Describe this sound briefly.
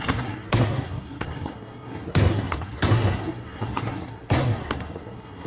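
Aerial fireworks display.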